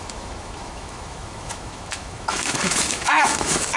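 A person dropping onto a forest floor of dry twigs and leaves: crunching and thumps start about two and a half seconds in. A loud wavering yell comes about three seconds in, and another burst of crunching follows near the end.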